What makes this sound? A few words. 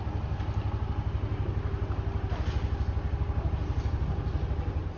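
vehicle engine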